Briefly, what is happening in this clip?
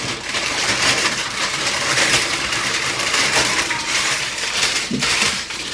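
Brown baking paper crinkling and rustling as it is rolled around a portion of grated cocoyam paste and its ends are twisted shut, to wrap a kwacoco bundle.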